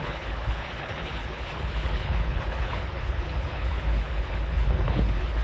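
Heavy rain pelting a car's windshield and roof, heard from inside the moving car over a steady low rumble of road and engine noise.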